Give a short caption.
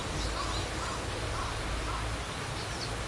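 Mountain river ambience.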